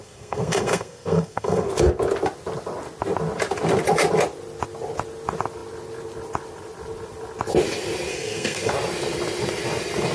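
Clicks and knocks from a record player being handled as its tonearm is moved over the spinning record. About seven and a half seconds in there is a sharp click as the stylus sets down, followed by steady surface hiss with a few ticks and a faint hum.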